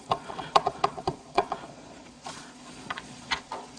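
Light, irregular clicks and ticks of a Phillips screwdriver and small screws being worked by hand into a telescope's base board, thickest in the first second and a half, then sparser.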